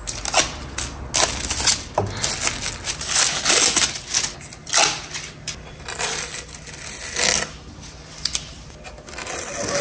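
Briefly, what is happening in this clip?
Clear protective plastic film being peeled off new scooter parts: a series of short rips and crinkles at irregular intervals.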